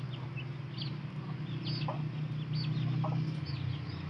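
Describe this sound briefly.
Young aseel chickens peeping.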